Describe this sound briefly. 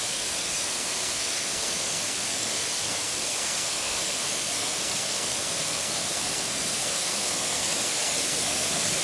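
Waterfall.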